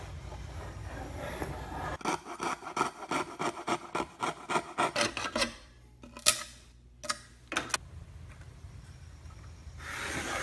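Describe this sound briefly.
Plywood being cut by hand with a coping saw.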